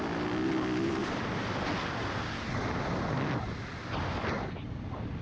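Dirt bike engine running hard at speed with a wavering pitch, which drops lower and eases off about halfway through. Wind noise on the microphone is heard throughout.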